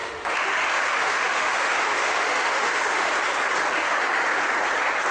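Audience applauding: a few separate claps, then dense applause from about half a second in, easing slightly near the end.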